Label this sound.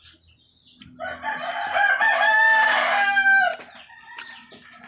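rooster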